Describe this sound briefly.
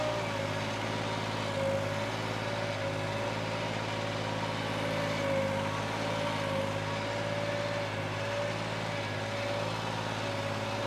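New Holland 3630 Special Edition tractor's diesel engine, fitted with a modified fuel pump and turbo, running steadily under heavy load as it pulls a cultivator through hard ground. It keeps an even engine note the whole time.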